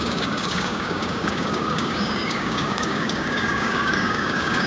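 Wind whistling steadily through the rigging of moored sailboats, with irregular light clicks and taps of rigging and fittings, the sign of a rising storm.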